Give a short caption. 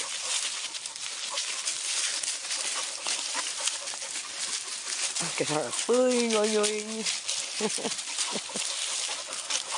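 Puppies wrestling on dry leaves: steady rustling, crunching and scuffling of leaves under paws and bodies.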